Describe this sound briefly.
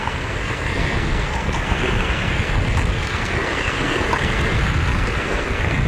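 Small waves breaking and washing over a pebble shore.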